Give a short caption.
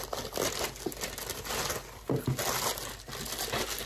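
White plastic mailer bag crinkling and rustling as it is handled and the box is pulled out of it.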